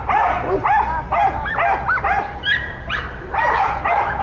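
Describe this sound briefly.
A dog barking rapidly and repeatedly in quick runs, with a few short pauses.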